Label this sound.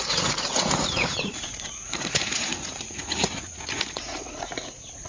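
paper sack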